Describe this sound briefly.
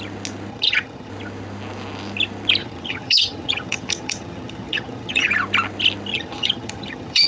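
Budgerigar chattering: a run of short high chirps, clicks and warbled notes with brief pauses, over a steady low hum.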